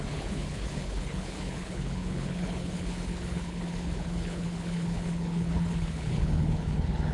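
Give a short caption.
Regal motorboat's engine running hard with wind and rushing water.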